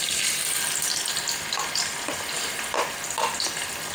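Marinated salmon pieces sizzling softly in hot olive oil in a frying pan, with light crackling and a few sharp pops. The loudest two pops come close together a little after halfway through.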